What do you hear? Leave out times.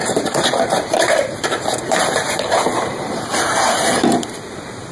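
Cardboard product box being handled and opened by hand: scattered taps, clicks and brief scrapes and rustles of the card.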